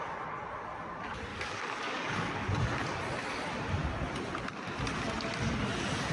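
Ice hockey play: a steady scraping hiss of skate blades on the ice, with a few sharp clicks of sticks striking the puck.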